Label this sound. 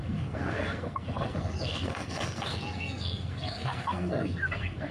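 chicken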